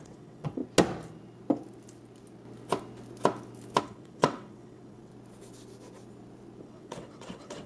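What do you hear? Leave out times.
Chef's knife chopping garlic cloves on a plastic cutting board.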